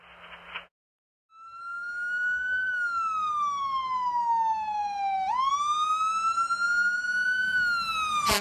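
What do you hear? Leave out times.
A two-tone radio dispatch alert sounds first.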